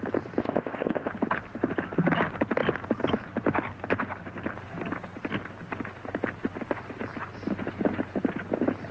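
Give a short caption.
Horse galloping.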